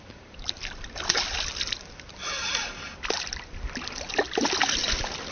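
A hooked bream splashing at the surface of shallow water as it is reeled toward the bank, in several separate splashes. The bream is foul-hooked, snagged by accident rather than biting.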